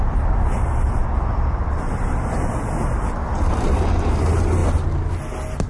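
Steady low rumble and hiss of outdoor background noise, easing off near the end, with one sharp click a little before the end.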